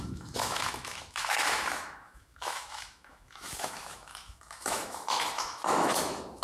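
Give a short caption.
Footsteps crunching over a debris-strewn floor: a faint tap or two.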